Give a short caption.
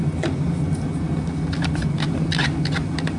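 Irregular light clicks and taps of plastic being handled as glue is worked with a plastic straw on a plastic container lid and the eye-drop bottle is squeezed, over a steady low hum.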